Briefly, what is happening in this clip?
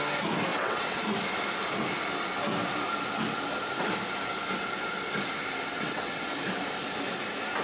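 Steam locomotive moving off.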